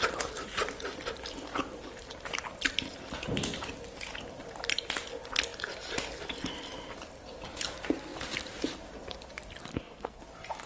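Hands tearing apart a whole roasted chicken: many small irregular ticks and tearing sounds of meat and skin pulling loose, then biting and chewing on a torn-off piece near the end.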